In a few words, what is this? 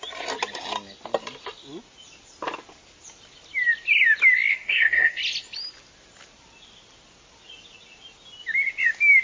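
bird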